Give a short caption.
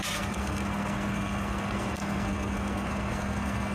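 Steady hum and hiss of laboratory equipment.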